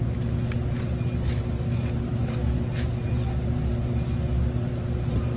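A steady low mechanical hum runs throughout. Over it come a few faint, short gritty crunches from a hand pepper mill grinding black pepper, mostly in the first half.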